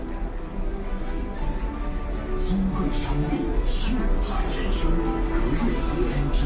Yishan Road Station, Xuhui District - walking in the station
walking in the station, Binaural recording, Zoom H6+ Soundman OKM II
Xuhui, Shanghai, China, 23 November 2013